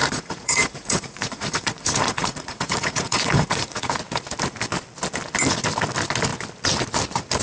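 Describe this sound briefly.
Metal ladle clinking and scraping against a stainless steel pot as kangkong leaves are pushed down into the soup: scattered light clinks.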